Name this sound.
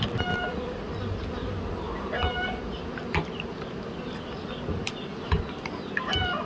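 animal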